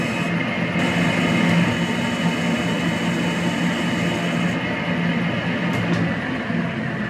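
Metal lathe running with a turning tool cutting the outer diameter of a scrap-plate gear blank, a steady machine hum under the hiss of the cut. The hiss of the cut eases about a second in and again about four and a half seconds in, with a couple of faint clicks near the end.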